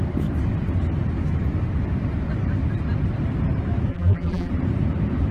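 Steady low rumble of a Boeing jet airliner's turbofan engines and rushing air, heard from inside the cabin during the descent to land.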